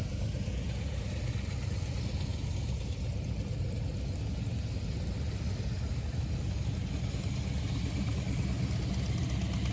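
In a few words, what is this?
motorcycle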